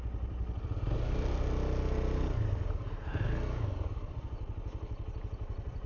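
2012 Honda CB 300R's single-cylinder engine running at low speed, heard from the rider's seat. The engine note is a little louder between about one and three seconds in.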